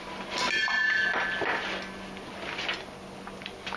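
Stainless steel camp mug and nested cups knocking together: a sharp metallic clink about half a second in that rings on for about a second, then a few lighter clinks and scrapes.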